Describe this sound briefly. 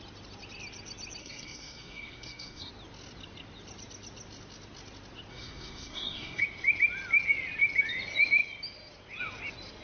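Wild songbirds singing.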